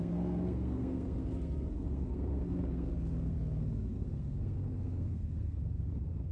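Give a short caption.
1965 Ford Mustang's 289 V8, fed one barrel per cylinder by an individual-runner setup with twin 1200 cfm venturiless Holley carburetors and exhausting through Tri-Y headers, running hard on the road.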